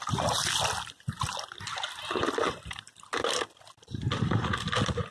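Footsteps splashing and squelching through shallow muddy water and wet ground, in uneven bursts, with one sharper, louder stroke about three and a half seconds in.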